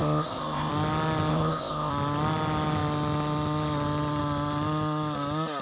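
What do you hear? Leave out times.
Stihl 038 two-stroke chainsaw ripping a timber beam lengthwise into planks, running at high revs under load. The engine pitch drops and climbs back up several times as the throttle is eased and reopened.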